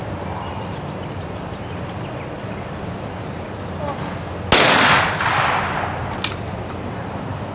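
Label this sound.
shotgun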